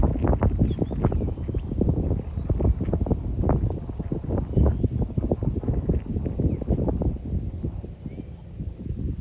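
Wind buffeting the phone's microphone: an uneven low rumble with irregular gusty jolts.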